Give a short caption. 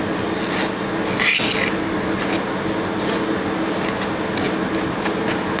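Cooked potato being pressed and scraped through a wire-mesh sieve: a run of short scratchy rubbing strokes.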